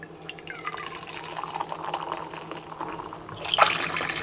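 Liquid poured from a stainless steel pot into an insulated metal mug. About three and a half seconds in, a short knock and then a louder stream of water running from the spigot of a plastic water purifier jug into the mug.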